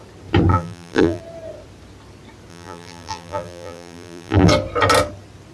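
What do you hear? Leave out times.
Kitchen knife knocking and clicking against a stone slab while slicing a raw chicken breast into cutlets: scattered sharp knocks in small clusters.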